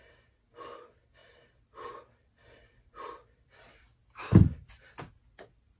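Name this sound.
breathing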